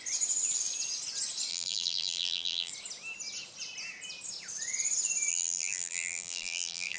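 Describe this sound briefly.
Forest songbirds singing.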